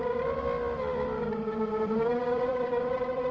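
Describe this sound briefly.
Brushless motors and 6x4 propellers of a ZMR250 FPV racing quadcopter (Cobra 2206 2100 kV motors on a 4S battery), heard from its onboard camera. A continuous whine that rises and falls in pitch as the throttle changes through the turns.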